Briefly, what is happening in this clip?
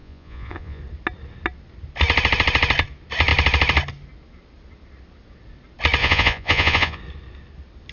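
Airsoft rifle firing about seven full-auto bursts of rapid shots.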